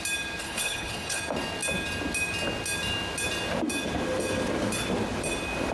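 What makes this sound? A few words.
crossing bell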